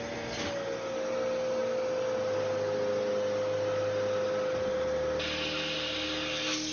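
Kärcher WD3 wet and dry vacuum cleaner running, with a steady motor whine that briefly rises and falls in pitch about half a second in. A brighter hiss of rushing air joins for a second or so near the end.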